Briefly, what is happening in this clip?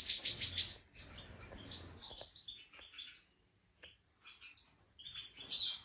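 Black siskins chirping and twittering.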